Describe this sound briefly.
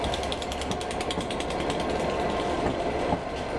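Pair of Class 67 diesel locomotives running light engine, their two-stroke V12 engines giving a steady low rumble as they approach and pass.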